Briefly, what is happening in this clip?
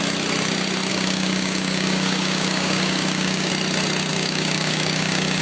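Garden tractor engine running hard at a steady, high speed under load as it pulls a weight-transfer sled.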